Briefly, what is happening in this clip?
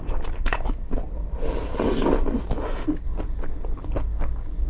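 Close-miked mouth sounds of a person eating malatang: steady wet chewing clicks of chewy noodles.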